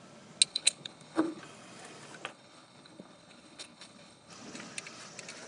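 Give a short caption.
Small clicks and knocks of a plastic-and-metal accelerator pedal assembly being handled and fitted together by hand.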